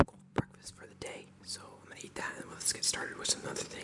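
A person whispering, with hissy sibilants and no voiced tone. A short, sharp knock comes right at the start.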